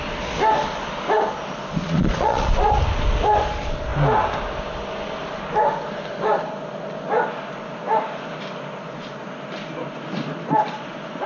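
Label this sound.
dog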